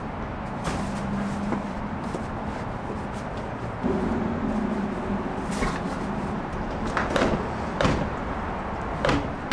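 Knocks and thumps from a plastic deck storage box as bagged kayaks are shoved down inside it, with a run of louder knocks in the last few seconds as its lid is shut.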